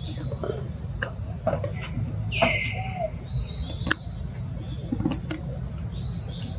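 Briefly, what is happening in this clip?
Steady high-pitched insect drone, like crickets or cicadas, under a low rumble, with scattered short chirpy calls and a few clicks.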